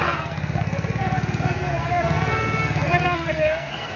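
Untranscribed voices of people talking over the steady, rapidly pulsing rumble of a vehicle engine running close by.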